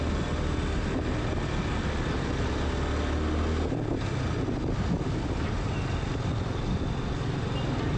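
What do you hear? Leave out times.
Steady running of a Hero Glamour 125 cc single-cylinder motorcycle at low city speed, heard from the rider's seat together with road and traffic noise from surrounding motorbikes and cars.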